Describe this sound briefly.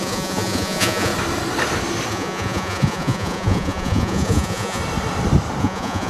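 MBTA Neoplan electric trolley buses on the move: tyre and road noise as a bus passes and pulls away, with several clunks and short hisses of air from the brakes.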